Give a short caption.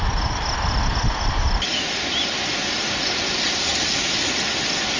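Wind buffeting the microphone in a loud, gusty low rumble.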